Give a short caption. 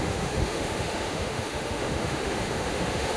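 Flood-swollen San Jacinto River rushing through its concrete-banked channel, a continuous steady noise of fast water.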